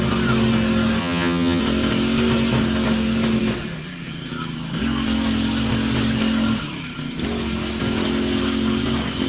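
Lawn mower engine running steadily, its sound dropping off briefly about four seconds in and again around seven seconds before coming back.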